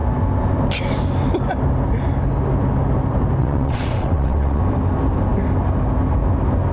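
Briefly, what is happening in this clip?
Cabin noise of the Rimac Nevera electric hypercar at speed: a steady, loud tyre and wind rumble with no engine note.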